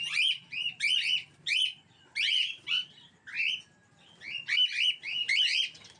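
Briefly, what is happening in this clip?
Cockatiel calling.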